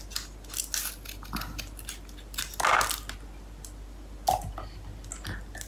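Scissors snipping open the corners of small paper milk cartons: a string of short, sharp cuts and carton crinkles, with one louder crunch about two and a half seconds in.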